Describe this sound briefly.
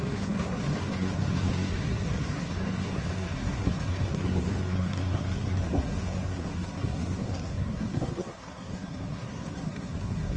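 Kubota crawler combine harvester running as it cuts rice.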